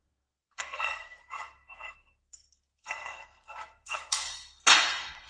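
Golf hitting net frame poles clinking and knocking as they are fitted together: two clusters of short, ringing clicks, then a louder, sharper knock near the end.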